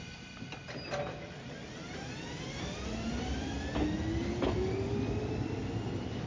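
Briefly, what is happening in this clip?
Ichibata Electric Railway 5000 series electric train pulling away.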